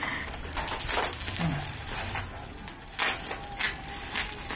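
Plastic bubble-wrap packaging and tape on a long parcel rustling and crackling faintly as it is picked at and peeled open by hand, with a few sharper crackles about three seconds in.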